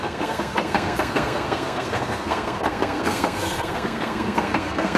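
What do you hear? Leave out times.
Covered hopper cars of a long freight train rolling past: a steady rumble of steel wheels on rail with repeated clicks and clanks as the wheels run over the rail joints.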